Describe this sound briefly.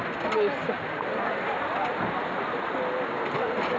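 Indistinct talking of several people, heard over a steady background noise.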